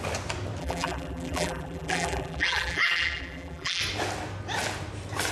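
Pomeranian giving a few short, high barks about two and a half to three and a half seconds in, between light taps and knocks on the hard floor as it plays at a plastic mesh wastebasket.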